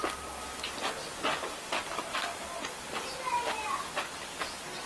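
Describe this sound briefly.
Close-up mouth sounds of eating by hand: chewing, lip-smacking and finger-licking clicks.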